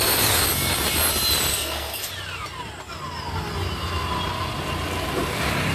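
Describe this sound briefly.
Electric miter saw running and cutting through an aluminium framing profile with a high whine.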